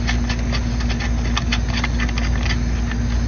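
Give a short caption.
Light, irregular clicks and taps of the locknut inside a 90° conduit elbow being worked loose by hand.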